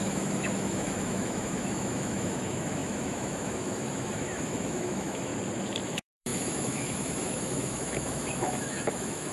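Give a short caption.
Outdoor ambience of insects droning steadily on one high pitch.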